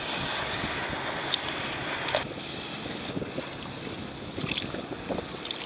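Wind buffeting the microphone over choppy sea water lapping around a fishing kayak. The wind noise drops away about two seconds in, leaving a few light knocks and rustles from handling the landed fish in a towel.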